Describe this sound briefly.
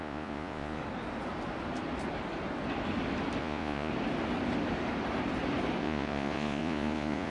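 R42 subway train running into an elevated station on steel structure.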